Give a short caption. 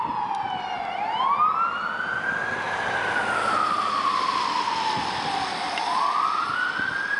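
Fire engine pulling out, its engine and road noise first.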